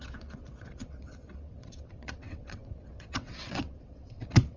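Small plastic clicks and rattles as a cassette tape is fitted into the open door of a Sony F102 Walkman cassette player, with a brief scrape, then one loud snap near the end as the cassette door is pressed shut and latches.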